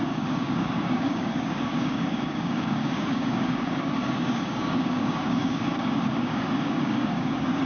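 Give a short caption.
Small helicopter running steadily on the ground after landing: a constant engine and rotor sound with a thin, steady high whine over it.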